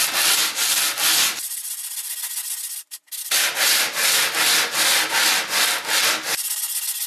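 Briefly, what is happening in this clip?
Cast-iron parts of a Stanley Bailey No. 4 plane rubbed back and forth on an abrasive strip laid flat on a board, flattening them. The scratchy rasping strokes come in several separate runs.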